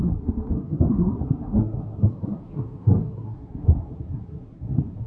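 Thunder rumbling, with irregular sharp cracks through the low rumble.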